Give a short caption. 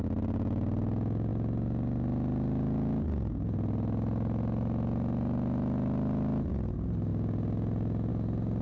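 Triumph Scrambler 1200 XC's 1200 cc parallel-twin engine, heard from on the bike while riding.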